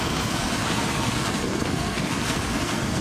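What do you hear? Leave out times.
A tractor engine working under load as it pulls a tillage implement across stubble, its steady drone growing louder as it draws nearer.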